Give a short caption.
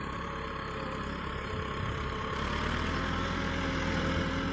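Massey Ferguson tractor's diesel engine running as its front blade pushes a load of sand.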